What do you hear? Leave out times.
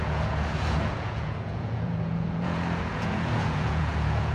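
A crane's engine running steadily.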